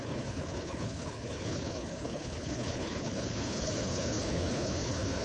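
Steady rushing noise of wind and surf, with no distinct engine tone.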